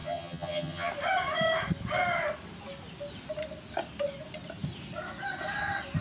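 A rooster crows loudly about half a second in and calls again near the end, while a cleaver knocks a few times on a wooden chopping board.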